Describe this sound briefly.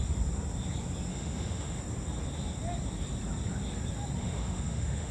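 Evening outdoor ambience: insects chirring steadily at a high pitch, over a louder, uneven low rumble.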